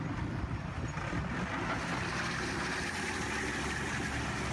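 Forklift engines running, a steady low rumble under a dense rush of noise.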